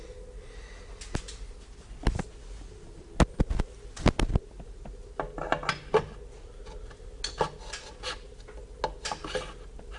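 Irregular sharp metallic clicks and clinks with some rubbing and scraping: hand work on the throwout bearing and clutch fork inside a G56 manual transmission's bell housing. The clinks bunch together around the middle.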